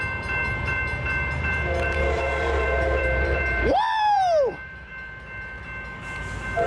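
Amtrak Pacific Surfliner diesel locomotive approaching with a low engine rumble, its horn sounding a chord for about two seconds, then cutting off. The level drops briefly before the horn starts again at the very end.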